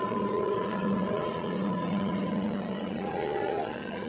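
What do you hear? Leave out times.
Road roller's engine running with an even pulse.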